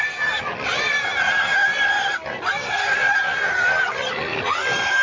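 Pig squealing in distress as a crocodile holds it in the water: a string of long, steady, high-pitched screams, about four in a row with short breaks between them.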